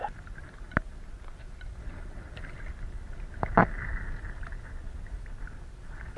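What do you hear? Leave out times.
Muffled water noise heard with the camera submerged.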